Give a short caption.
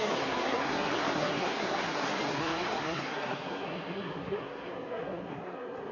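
Coupled E6 and E5 series Shinkansen train passing at high speed just out of a tunnel.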